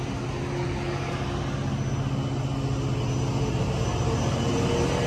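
Caltrain bilevel commuter train departing and rolling past. The steady drone of the diesel locomotive pushing at the rear grows slowly louder as it draws near.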